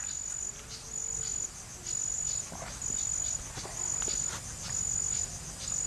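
An insect calling, a high-pitched trill in pulses of about half a second that repeat roughly once a second, over a low steady rumble.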